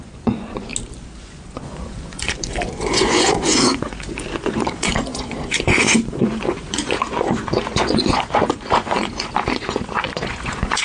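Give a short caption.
Close-miked mouth chewing a big double mouthful of salmon nigiri sushi with tartar sauce: a dense, rapid run of small clicks and mouth sounds.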